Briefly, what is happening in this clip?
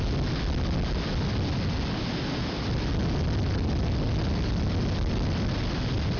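Girlevik waterfall close by: the loud, steady rush of water cascading down the rocks, heavy in the low end.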